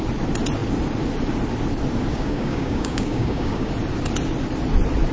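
Steady room noise and hiss during a pause in speech, with a few faint clicks and a soft low bump near the end.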